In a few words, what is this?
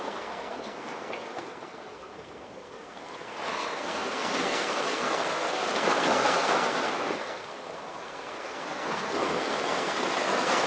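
waves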